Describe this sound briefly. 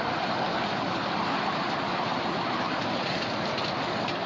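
A 7¼-inch gauge miniature railway train running along its track, heard from one of its riding cars: a loud, steady running noise with no clear beat.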